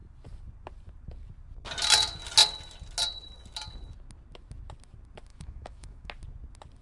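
Footsteps clicking on pavement, two to three a second, over a low steady rumble. About one and a half seconds in comes a brief, louder clatter with a ringing high tone.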